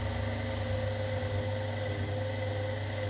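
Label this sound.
polishing motor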